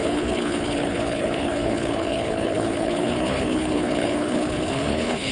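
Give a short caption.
Husaberg 650 cc single-cylinder four-stroke engine of a crosskart, heard from the driver's seat, under hard driving. Its revs climb and fall back again and again as the kart accelerates and slows for corners.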